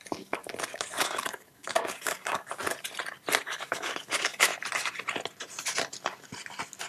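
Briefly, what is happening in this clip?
Euro banknotes and a paper envelope rustling and crinkling as a bundle of notes is slid into the envelope, in quick, irregular rustles with a couple of short pauses.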